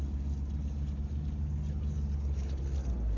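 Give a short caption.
Suzuki Samurai-type 4x4's engine running through extreme off-road terrain, a loud steady low drone.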